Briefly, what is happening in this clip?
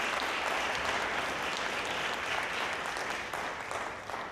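An audience in a hall applauding.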